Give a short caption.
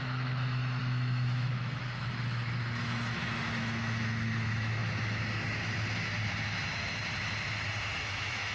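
Icelandair Boeing 757's Rolls-Royce RB211 turbofans running at taxi power: a steady jet whine with several high held tones.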